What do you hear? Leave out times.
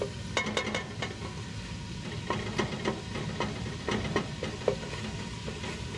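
Chopped onions and red bell pepper sizzling as they sauté on high heat in a stainless steel pot, with a spoon clinking and scraping against the pot in bursts of stirring.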